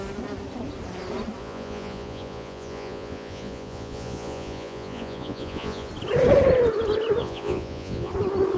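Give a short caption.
Honey bees buzzing at a hive entrance: many wingbeats overlap in a steady, wavering hum.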